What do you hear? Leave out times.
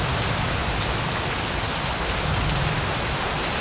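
Steady heavy rain during a thunderstorm.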